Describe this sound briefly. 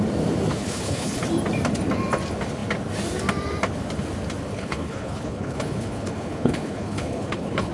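E5 series Shinkansen rolling along as heard inside the passenger cabin: a steady low rumble with scattered sharp clicks and a few short, high wheel squeals, as the train pulls into its terminus.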